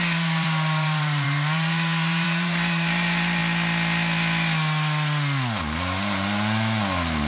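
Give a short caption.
Stihl MS880 chainsaw in a chainsaw mill, ripping a slab lengthwise through a wide willow log under heavy load. The engine pitch sags and recovers several times as it bogs in the cut.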